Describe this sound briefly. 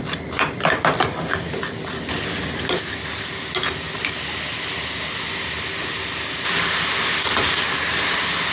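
Kitchen clicks and knocks.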